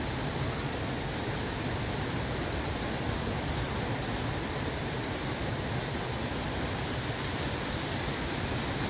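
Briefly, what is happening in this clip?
Massed chittering and squeaking of a large bat colony inside a cave, a dense, steady high-pitched hiss.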